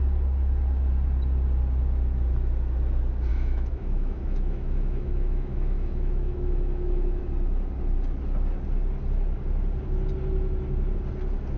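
Truck engine running while the lorry moves slowly, heard from inside the cab as a steady low rumble. A brief sharp click sounds near the end.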